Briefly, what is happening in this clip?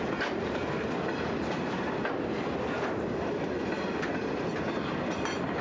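Grain hopper wagons of a freight train rolling past, a steady rumble of steel wheels on rail with scattered clicks over the rail joints.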